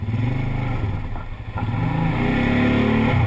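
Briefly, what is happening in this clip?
ATV engine revving up and down over and over while riding a muddy trail.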